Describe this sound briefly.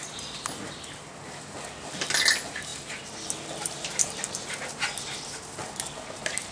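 Two toy poodles playing with a ball on concrete: scattered taps and scuffs of paws and the ball, with some dog sounds among them.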